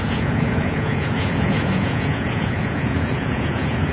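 Pencil scratching across sketchpad paper in a run of quick, repeated shading strokes.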